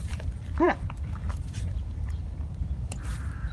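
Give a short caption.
A black Labrador mix digging in dry soil and leaf litter, its paws scraping and scratching the dirt in irregular strokes.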